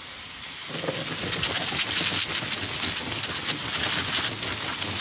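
Water dousing a hot copper ingot and its mould, hissing and boiling off into steam. The faint hiss jumps about half a second in to a loud, dense crackling sizzle full of sharp pops as the water hits the hot metal.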